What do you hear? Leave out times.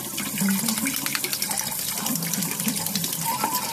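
Kitchen tap running into a steel bowl of boiled eggs in the sink, the water splashing steadily.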